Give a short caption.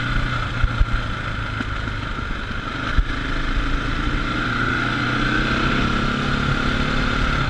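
KTM dirt bike engine running on a road ride.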